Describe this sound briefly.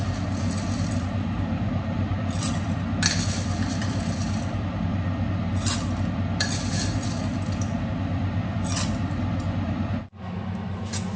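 Dry fusilli pasta spooned out of a glass jar into a stainless steel saucepan: a metal spoon scrapes and clinks against the jar a handful of separate times, over a steady low hum.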